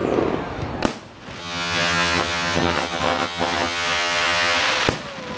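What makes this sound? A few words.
fireworks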